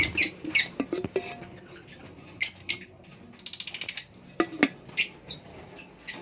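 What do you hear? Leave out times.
Lovebirds giving short, sharp, high-pitched chirps and squeaks, many in quick irregular succession.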